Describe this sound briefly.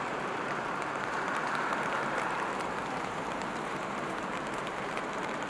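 Rain falling on a city street: a steady, even patter with faint scattered drop clicks.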